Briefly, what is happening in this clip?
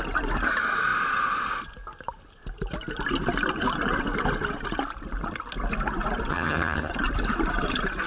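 Scuba diver breathing through a regulator underwater.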